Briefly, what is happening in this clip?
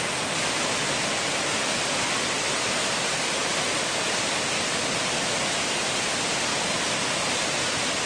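Water pouring from the open spillway gates of a concrete dam into the basin below: a loud, steady rushing of falling water and spray.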